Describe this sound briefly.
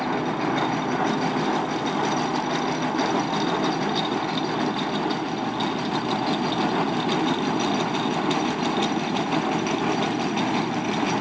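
Steam traction engine driving along a tarmac road towards the camera: a steady mechanical clatter and rumble from its motion and steel wheels.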